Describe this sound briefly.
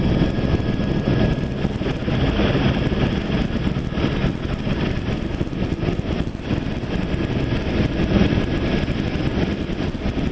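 Rescue helicopter running on the ground with its rotors turning just after touchdown: a steady engine and rotor din.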